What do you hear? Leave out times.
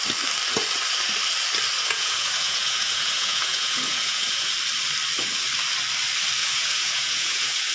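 Hot oil sizzling in a pan of onion-tomato masala as chopped cluster beans are added and stirred in with a spatula.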